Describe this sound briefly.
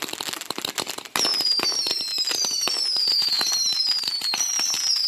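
Consumer fireworks firing without a break: dense crackling and popping from fountains and cake shots.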